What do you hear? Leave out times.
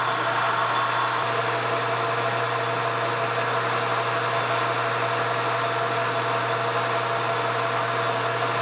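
Metal lathe running under power, turning a light cut on a metal shaft.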